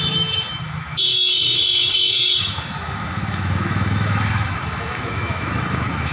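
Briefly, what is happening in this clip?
Passing road traffic: a motor vehicle engine running.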